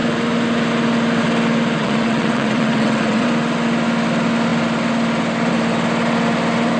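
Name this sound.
tractor engine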